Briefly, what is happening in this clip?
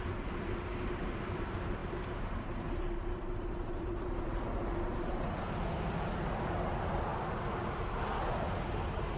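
Wind rushing over an action camera's microphone on a moving bicycle, with road traffic passing alongside, the noise of passing cars swelling and fading several times.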